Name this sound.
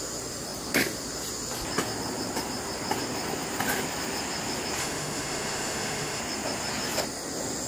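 cricket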